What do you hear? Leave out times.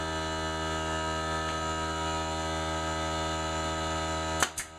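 Nail gun firing several sharp shots as thin edging is tacked onto a cabinet box.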